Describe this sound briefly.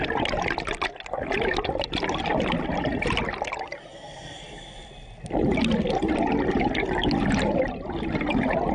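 Scuba diver breathing through a regulator underwater.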